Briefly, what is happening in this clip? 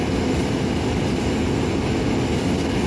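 International MV garbage truck's diesel engine idling steadily, a constant low rumble, with a faint tick or two.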